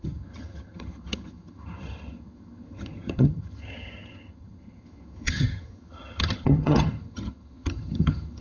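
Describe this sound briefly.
Hand-work on electrical wiring: scattered sharp clicks and knocks as cables are handled and pushed into a junction box and cutting pliers and wire strippers are worked and set down.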